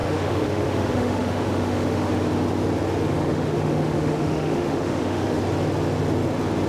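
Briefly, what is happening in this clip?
Uber Boat river catamaran's engines droning steadily under way, heard from the open outside deck, over a constant rush of water and wind.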